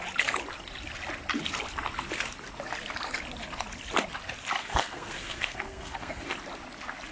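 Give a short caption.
Footsteps splashing through a shallow, stony stream, with irregular small splashes and pebbles clicking underfoot over the steady trickle of running water.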